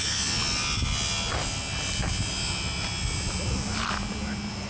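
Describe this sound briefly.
Electric motor and propeller of a HobbyZone SuperCub RC airplane whining as it passes low and climbs away.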